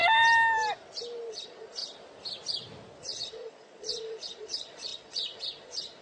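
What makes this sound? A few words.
rooster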